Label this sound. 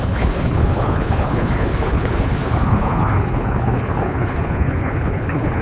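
ambient noise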